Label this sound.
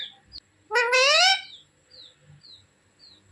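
parakeet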